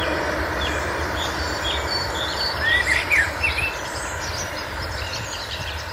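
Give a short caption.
ICE high-speed train passing on the far side of a wide river.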